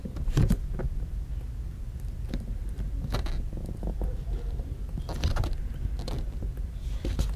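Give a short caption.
Plastic playing card worked into the seam under a Galaxy S23's heat-softened back glass, cutting the adhesive with quiet scattered clicks, scrapes and crackles.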